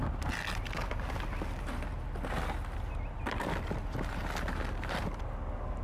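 Rustling and crinkling of paper, plastic and clothing as gloved hands dig through a full wheeled trash cart. The rustles come in short scattered bursts, the loudest about three and a half seconds in, over a steady low rumble.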